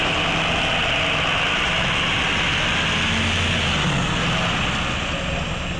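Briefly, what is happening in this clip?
Fire engine's diesel engine running and revving as it pulls out of the station and drives past.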